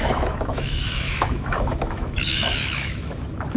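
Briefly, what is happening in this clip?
Hobie Mirage pedal-drive kayak being pedalled.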